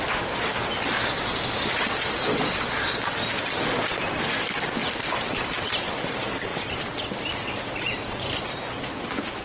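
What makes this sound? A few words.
footsteps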